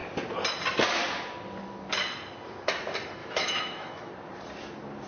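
Steel wheel brace and socket clanking against a truck's wheel nuts: several sharp metallic knocks with a brief ring, bunched in the first two-thirds.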